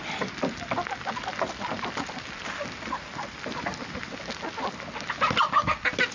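Chickens clucking, with a loud burst of calls near the end.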